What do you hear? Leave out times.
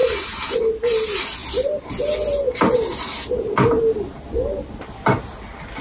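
A small bristle brush scrubbing yacht varnish onto wood, a soft scratchy rubbing.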